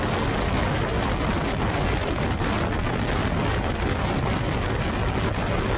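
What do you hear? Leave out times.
Wind rushing over the open cockpit and buffeting the microphone at track speed, a steady loud rush, with the Yamaha R1 inline-four motorcycle engine of the Phoenix kit car running underneath it.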